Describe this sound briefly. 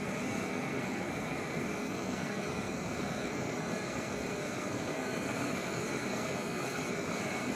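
MSR Pocket Rocket canister stove burning isobutane-propane gas at its fuel setting: a steady roar of the burner flame under a pot of heating water.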